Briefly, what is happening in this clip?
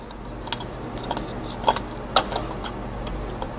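A marker pressed hard and run around the cut inner rim of a steel pull-top cat food can, flattening the sharp metal lip: a steady scraping rub that grows slowly louder, with a few sharp metallic clicks.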